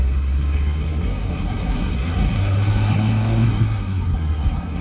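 Nissan S14's four-cylinder engine heard from inside the cabin, revving up steadily under acceleration. The revs drop about four seconds in at a gear change.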